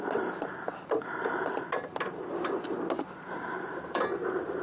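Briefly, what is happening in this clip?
Socket ratchet clicking as a bolt is turned.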